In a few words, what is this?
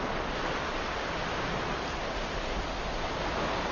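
ocean waves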